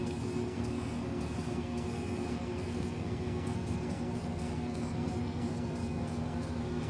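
Aerosol can of Rust-Oleum camouflage spray paint hissing in many short bursts as green paint is sprayed onto a rifle, over a steady background hum.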